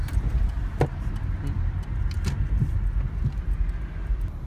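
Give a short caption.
Car driving slowly, heard from inside the cabin: a steady low rumble of engine and tyres, with a few light clicks and knocks.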